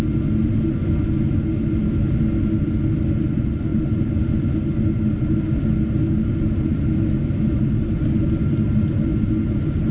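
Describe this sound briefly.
Steady low cabin drone of a Boeing 777-200 airliner in flight, heard inside the passenger cabin, with a faint steady whine above it.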